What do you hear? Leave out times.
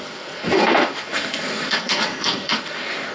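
Socket wrench being worked on a motorcycle spark plug: scattered, irregular metal clicks and clinks.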